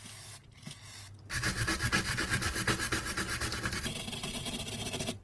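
Two short, faint hisses of DeoxIT contact cleaner sprayed into an IC socket, then a small brush scrubbing the wet socket contacts in rapid, even strokes for about four seconds.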